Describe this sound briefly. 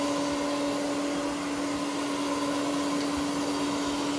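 Ecovacs Deebot OZMO T8+ robot vacuum running as it cleans carpet.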